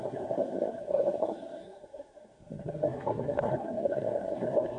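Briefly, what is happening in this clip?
Underwater bubbling and rushing in a swimming pool from scuba regulator exhaust. The sound comes in long swells broken by brief dips a few times.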